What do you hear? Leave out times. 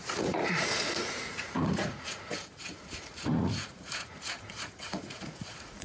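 Socket wrench at work on the 32 mm steering stem nut of a Yamaha YZ125's upper triple clamp: irregular metal clicks and knocks of the socket and tool against the clamp.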